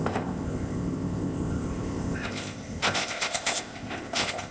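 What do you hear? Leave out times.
Mini excavator's diesel engine running steadily.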